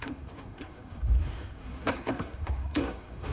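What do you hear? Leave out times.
Hand work on a scooter engine: irregular clicks, knocks and rubbing as parts and fasteners are handled around the transmission casing and rear shock mount.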